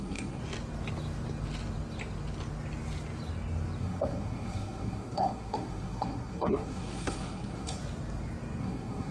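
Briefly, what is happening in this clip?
Biting into and chewing a slice of crisp toast.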